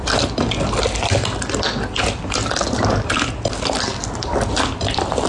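Hands kneading and squishing clear green slime, giving wet squelches with a dense, irregular run of small sharp pops and clicks.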